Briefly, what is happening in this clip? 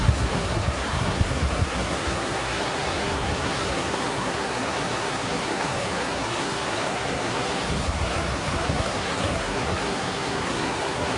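Wahnapitae River rapids rushing steadily over rock.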